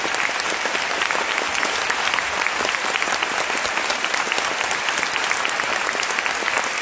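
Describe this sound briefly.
Audience applauding, a dense, steady clapping that keeps up without a break.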